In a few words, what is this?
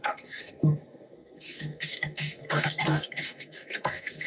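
spatula scraping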